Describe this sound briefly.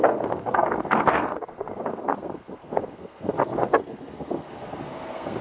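Wind buffeting the camera microphone.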